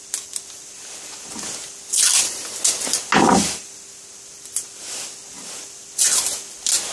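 Masking tape being pulled off the roll and torn, in several short bursts, the longest about two and a half seconds in and another near three and a half seconds, with a few small clicks of handling.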